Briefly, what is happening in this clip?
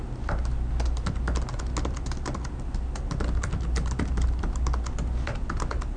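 Typing on a computer keyboard, a quick irregular run of key clicks, over a low steady hum.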